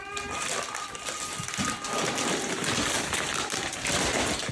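Paper and gift wrap rustling and crinkling in irregular bursts as presents are handled and packed into a sack, loudest about four seconds in.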